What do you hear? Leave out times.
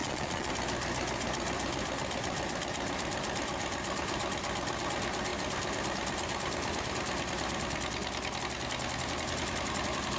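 Small Hudson Hunslet narrow-gauge diesel locomotive's engine running with a rapid, steady knocking beat.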